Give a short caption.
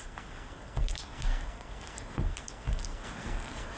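Hands handling slices of unsalted butter and a cloth in a glass mixing bowl: scattered light clicks and rustles with a few soft thumps against the bowl.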